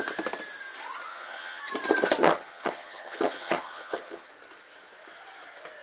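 A siren wailing, its pitch rising and falling twice, with a few sharp clicks and rustles from a lanyard and its clip being handled.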